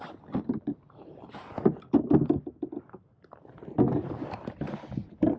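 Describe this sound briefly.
Rain jacket rubbing and rustling against the chest-mounted microphone, with irregular knocks and thunks of gear on the hull of a plastic fishing kayak as the angler moves about.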